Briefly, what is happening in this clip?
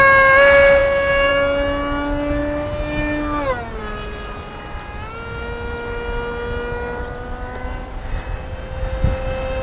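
Small electric RC jet's 2200kv Turnigy brushless outrunner motor and propeller whining in flight.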